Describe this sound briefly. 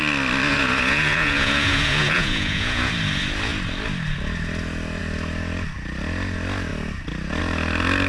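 Dirt bike engine being ridden hard, the revs rising and falling as the rider accelerates and backs off through the turns, with rattling and scraping as the bike goes over rough ground. The engine pulls up to high revs several times.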